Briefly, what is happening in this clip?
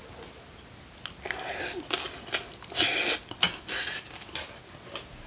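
Mukbang eating sounds: chopsticks and a spoon clicking and scraping against a glass bowl and a side-dish jar, many short sharp taps spread throughout, with chewing of curry rice and pickled godeulppaegi greens between them.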